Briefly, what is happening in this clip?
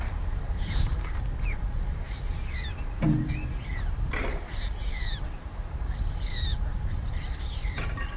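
Small songbirds chirping over and over in the background, short high calls that slide downward, over a low steady rumble, with a few faint knocks.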